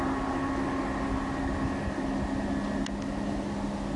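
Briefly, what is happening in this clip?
Boeing 767-300ER jet engines rumbling and whining steadily during the landing rollout, slowly fading as the airliner decelerates away down the runway.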